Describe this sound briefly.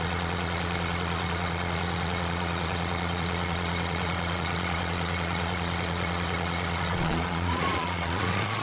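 Freshly in-frame-rebuilt Detroit Diesel 8V92 two-stroke V8 in an MCI coach, running at a steady fast idle.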